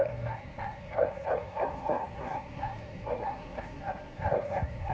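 A dog whining and yelping over and over, in short falling cries at about three a second.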